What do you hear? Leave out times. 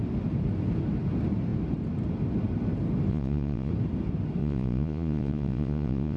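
Cabin noise of a Boeing 737-800 airliner on final approach: a steady, low rush of its CFM56 engines and of air over the extended flaps.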